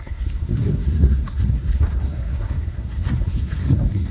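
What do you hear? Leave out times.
Steady low rumble of wind on the microphone over water buffalo walking through dry grass, with faint hoof steps.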